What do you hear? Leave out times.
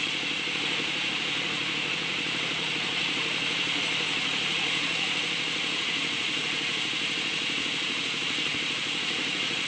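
Sawmill band saws running with a steady mechanical hum and a high, constant whine.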